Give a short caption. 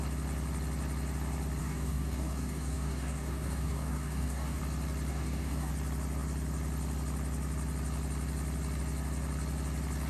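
A small helicopter running on the ground, its engine droning steadily as the main rotor turns ahead of lift-off.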